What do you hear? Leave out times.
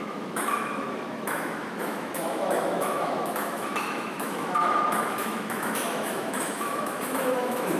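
Table tennis balls being hit with a paddle and bouncing on the table and hard floor.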